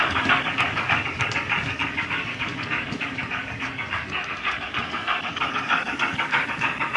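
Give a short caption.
Sound decoder in a Bachmann GWR 64XX pannier tank model playing steam locomotive exhaust chuffs through a small flat speaker as the engine runs.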